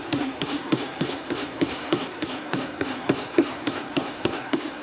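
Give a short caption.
Coloured pencil shading on sketchbook paper in quick, even back-and-forth strokes, a scratchy rhythm.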